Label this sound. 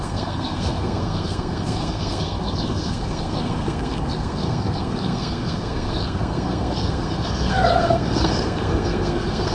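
cat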